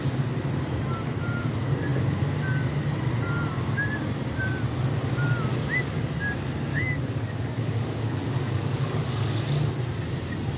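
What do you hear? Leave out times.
Steady low rumble of vehicle engines and street noise, with indistinct voices.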